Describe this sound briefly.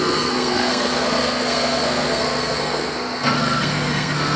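Diesel engine of a single-drum vibratory roller running steadily while it compacts dirt.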